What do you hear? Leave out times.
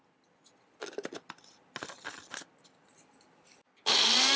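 A few light knocks.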